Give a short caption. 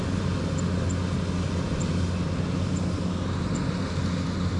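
Kubota rice combine harvester running steadily with a low engine drone.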